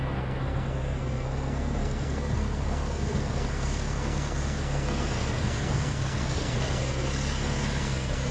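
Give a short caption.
ATV engine running steadily while riding, with wind on the microphone.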